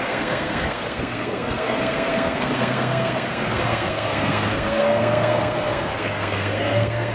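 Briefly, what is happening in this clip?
Outboard motor of a small open motorboat running hard through rough, choppy water, its whine wavering up and down in pitch and growing louder, over a steady rush of wind on the microphone and breaking waves.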